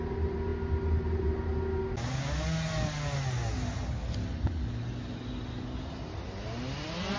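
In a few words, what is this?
power tool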